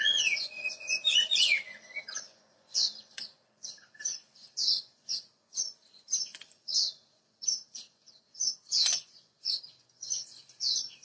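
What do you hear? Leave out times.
Oriental magpie-robin singing: a long run of varied high whistled phrases and quick chirps, broken by short pauses.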